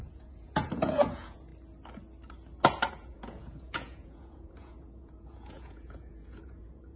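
Plastic clicks and knocks of a Ninja blender pitcher's locking lid being worked open by hand. There are two sharp clicks about a second apart near the middle, after a louder bump and rattle about a second in.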